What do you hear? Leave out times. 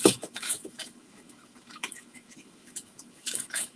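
A dog nudging a plastic treat-dispensing wobble toy about on carpet: faint, scattered rattles and crunches of kibble in a handful of short bursts, over a faint steady hum.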